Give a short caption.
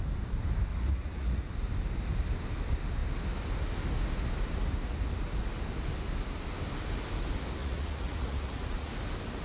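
Small surf breaking and washing up on a sandy beach, with wind rumbling on the microphone.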